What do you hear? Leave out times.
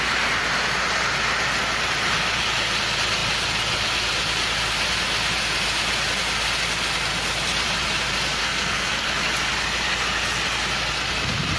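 New Holland 8060 combine harvester running, its engine and machinery giving a steady drone under a constant hissing rush, with no change in pace.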